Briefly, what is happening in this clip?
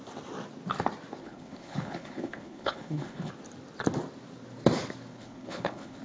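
A small dog snapping and mouthing at a cat in play: scattered short snaps and scuffles, about eight in all.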